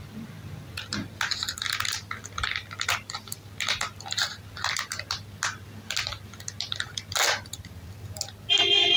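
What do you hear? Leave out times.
Plastic packaging of a manicure set being handled and opened by hand: faint, irregular crinkles, clicks and rustles.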